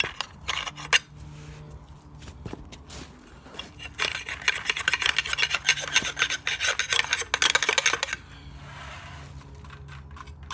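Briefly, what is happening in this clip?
Caked dirt being scraped and brushed by hand off a lawn edger's metal blade guard and blade.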